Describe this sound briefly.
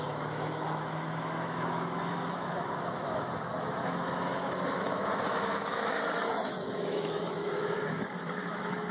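Vintage Indy car engines running hard as the cars climb the hill one after another, the pitch dropping as each car passes.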